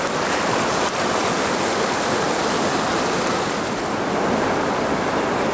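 Whitewater rapids rushing steadily, an even unbroken noise of fast, churning river water.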